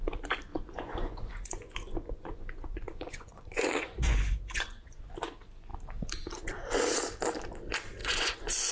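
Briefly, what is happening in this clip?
Close-miked eating sounds: dense, crisp crunching and wet chewing as pieces of raw vegetable and soy-marinated raw shrimp are bitten and chewed.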